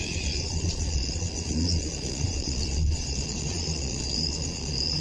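Field crickets chirping in a faint, steady high-pitched trill, with a soft low thump about three seconds in.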